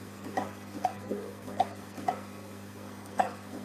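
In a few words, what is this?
mouse click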